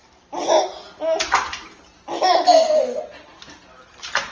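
Baby laughing and squealing in three bursts while splashing in bath water in a kitchen sink, with a splash near the end.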